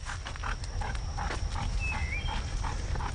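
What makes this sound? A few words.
footsteps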